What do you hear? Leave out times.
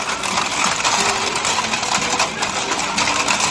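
Motorised children's fishing-game table running: a small motor whirs steadily while the plastic fish on the turning pond clatter.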